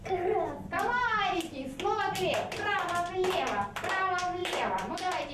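Young children's voices chanting in rhythm, together with quick, regular hand claps, about three or four a second.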